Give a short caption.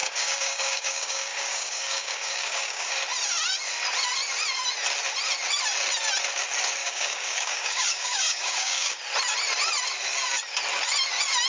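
Wood lathe turning a wooden rolling-pin blank while a hand-held chisel cuts the spinning wood, with a continuous scraping hiss.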